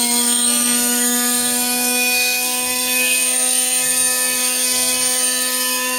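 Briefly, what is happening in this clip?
Hotpoint washing machine's universal brush motor, powered directly through a variac, running at high speed and spinning the tub: a steady whine with many overtones.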